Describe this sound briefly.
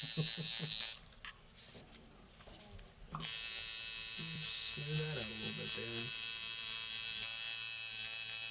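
Tattoo machine buzzing steadily as the needle works into skin.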